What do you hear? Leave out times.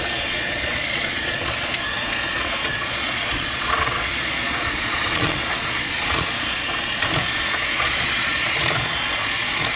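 Electric hand mixer running steadily, its beaters churning crumbly cookie dough in a plastic bowl.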